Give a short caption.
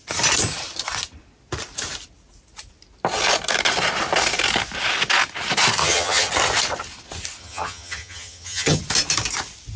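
Small scissors snipping through a sheet of printer paper, cutting out a printed bird image, in short irregular cuts, with the paper rustling as it is turned and handled.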